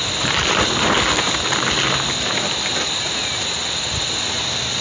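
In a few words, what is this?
logs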